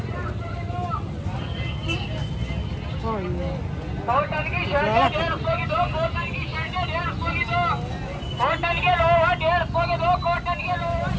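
Busy street-market hubbub over a steady low rumble. From about four seconds in, a loud voice calls out in two stretches, sliding up and down in pitch like a stall vendor hawking goods.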